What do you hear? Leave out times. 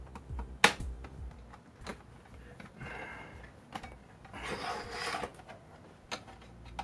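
Plastic clicks and snaps from a laptop's bottom case plate being pried and worked loose, its snap-fit clips popping one after another.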